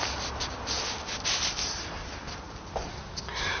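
Short bursts of rustling and rubbing, most of them in the first two seconds and quieter after that: the handheld phone being handled and brushed while it is carried through the rooms. A faint steady low hum runs underneath.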